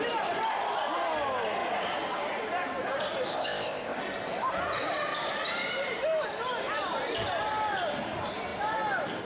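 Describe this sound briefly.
Live basketball game play in an echoing gym: a basketball bouncing on the hardwood, sneakers squeaking and players and spectators calling out, loud and continuous.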